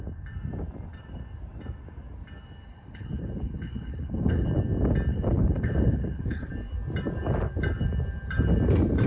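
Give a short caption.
GO Transit bilevel commuter train passing close by, its horn sounding as the cab car approaches and its wheels clacking over the rail joints.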